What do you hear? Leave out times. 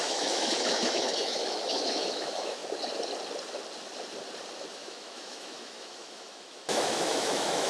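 Mountain stream rushing over rocks.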